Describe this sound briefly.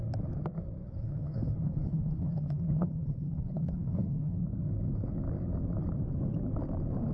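Steady low rumble of wind on the microphone and knobby tyres rolling over a dirt trail as a mountain bike is ridden, with scattered clicks and rattles from the bike over bumps.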